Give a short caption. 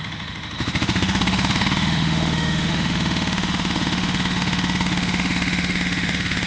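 Goldoni motoagricola's engine running steadily while working.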